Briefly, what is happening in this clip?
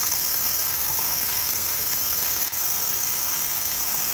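Shallow stream flowing over rocks, a steady babble of water.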